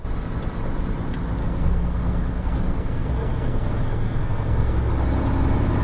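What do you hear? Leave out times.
Kenworth W900L semi truck's diesel engine pulling a grain trailer down a dirt road, a loud rumble with wind on the microphone.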